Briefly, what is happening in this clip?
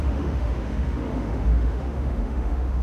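Low, uneven rumbling noise, heaviest in the deep bass.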